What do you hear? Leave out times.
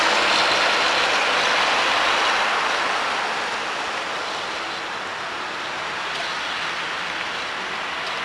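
Road traffic noise.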